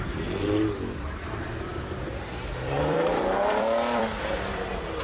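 Sixth-generation Chevrolet Camaro pulling away and accelerating past. Its engine gives a short rev about half a second in, then climbs in pitch to its loudest as it passes near the middle-to-end and drops away suddenly.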